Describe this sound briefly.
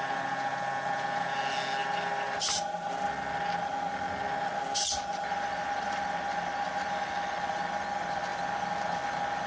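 Stepper motors of a homemade sphere plotter whining at shifting pitches as they turn the bauble and swing the pen arm, over a steady high whine.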